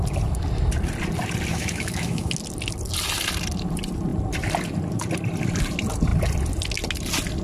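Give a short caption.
Small wet sounds of water dripping and trickling on mud.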